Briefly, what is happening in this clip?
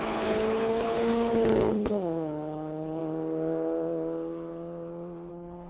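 Rally car engines at speed. First comes a steady engine note.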